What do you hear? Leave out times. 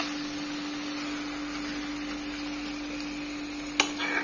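A spoon stirring and scraping grated zucchini and egg in a frying pan.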